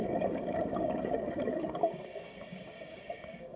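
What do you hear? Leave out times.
Scuba diver breathing through a regulator underwater.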